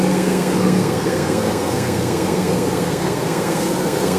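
Steady mechanical hum from the human-cannonball cannon's lifting machinery as the barrel is raised toward its firing angle, over a murmuring crowd.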